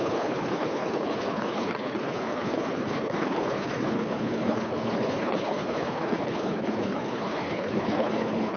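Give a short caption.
Ocean waves and surf washing steadily, with wind buffeting the microphone.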